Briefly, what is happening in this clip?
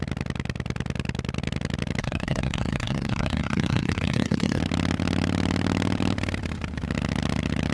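Harley-Davidson Forty-Eight's air-cooled 1200 cc V-twin through loud Vance & Hines exhausts, idling.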